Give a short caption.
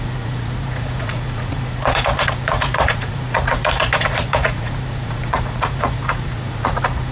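Typing on an IBM ANPOS point-of-sale keyboard with rubber-sleeve key mechanisms. Scattered keystrokes come first.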